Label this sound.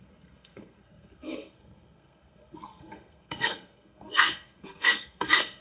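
scraping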